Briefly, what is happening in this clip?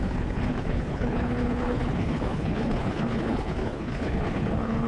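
Honda CBR650R's inline-four engine running steadily at highway cruising speed, its even note partly buried under heavy wind rush on the microphone.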